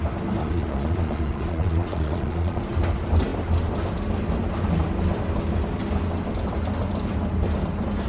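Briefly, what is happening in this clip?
Interior running noise of a rubber-tyred Osaka New Tram automated guideway car travelling at speed.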